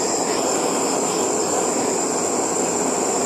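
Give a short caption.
Butane gas torch burning with a steady hiss.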